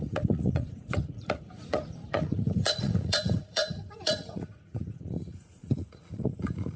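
A steel pipe knocking repeatedly against a cast-iron truck brake drum, about two strikes a second, each with a brief metallic ring, as blackened lumps left from casting are broken loose and knocked out of the drum.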